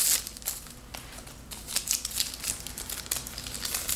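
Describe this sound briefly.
Handling noise from a leather bag strap being worked by hand, with many small, sharp clicks from its metal clip hardware.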